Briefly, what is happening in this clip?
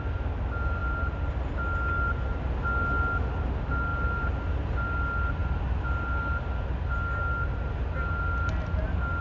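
Construction machinery's warning alarm beeping steadily as the track piece is hoisted, over the low rumble of a running engine.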